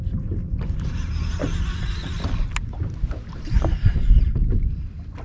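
Small fishing boat sitting in choppy water on a windy day: a low rumble of wind on the microphone and water against the hull, with a stretch of hissing through the middle and a few sharp clicks.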